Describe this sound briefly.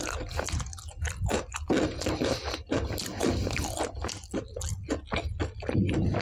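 Close-miked chewing of a mouthful of dal and tandoori naan: dense, irregular wet clicks, smacks and crunches.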